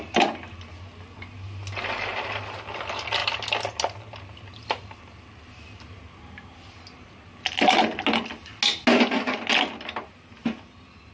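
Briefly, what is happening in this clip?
Snail shells clattering against each other and the steel pot as a hand stirs and scoops them in water, in three bouts of rapid clicks, with water swishing in between. A low steady hum runs underneath.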